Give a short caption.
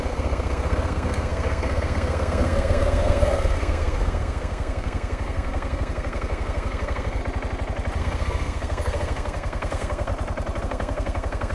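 BMW G650GS single-cylinder motorcycle engine running as the bike rides along. Its note dips and recovers a couple of times with the throttle.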